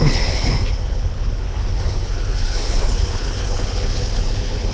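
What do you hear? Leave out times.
Steady low rumble of vehicles, with a faint steady high whine over it and a few light knocks.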